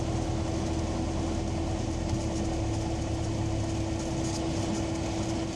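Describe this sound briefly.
Light aircraft's engine and propeller running steadily at low taxi power, heard from inside the cockpit as an even drone with one strong steady hum.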